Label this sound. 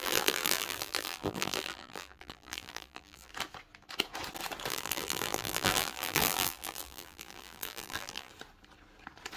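plastic bag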